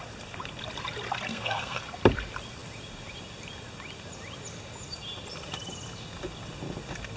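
Canoe paddling: paddle strokes and water moving against the hull over a steady low rush, with one sharp knock about two seconds in.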